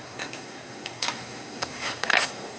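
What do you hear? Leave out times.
LEGO Power Functions motor-driven winch.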